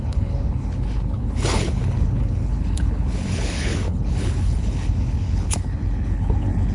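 Steady low wind rumble on the microphone, with two sharp clicks about three and six seconds in from a disposable lighter being struck.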